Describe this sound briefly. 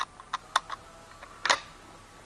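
Sharp metallic clicks and knocks from a scoped hunting carbine being handled.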